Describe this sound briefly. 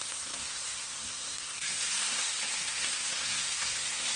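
Julienned sausages and smoked meats sizzling in a dry frying pan.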